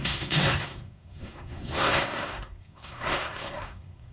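Crumpled brown packing paper rustling and crinkling as it is pulled out of a cardboard box, in three bursts with short pauses between.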